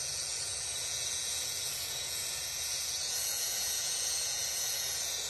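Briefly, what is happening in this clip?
Brazing torch burning with a steady hiss as a copper refrigerant line is silver-soldered onto a heat pump's service valve.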